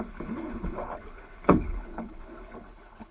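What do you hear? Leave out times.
Hunter Impala racing yacht under way: water rushing and slapping along the hull.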